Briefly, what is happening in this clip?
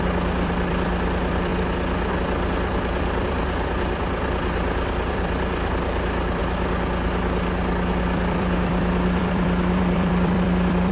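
Mercedes-Benz Arocs 1843 tractor unit's straight-six diesel running steadily while its tipping hydraulics push the trailer's tipper cylinder out, raising the body.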